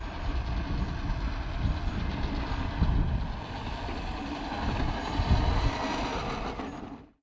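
Electric RC model plane (3D-printed Super Chipmunk) taxiing on an asphalt runway: a steady low rumble with a faint motor whine that rises briefly about five seconds in. The sound cuts off suddenly near the end.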